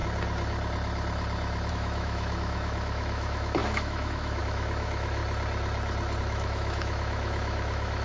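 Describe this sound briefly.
Cat 307 excavator's diesel engine running steadily under hydraulic load while the arm lifts a large tree stump out of the ground and lowers it again.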